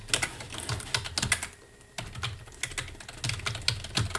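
Rapid, irregular typing on a computer keyboard, with a short pause about two seconds in.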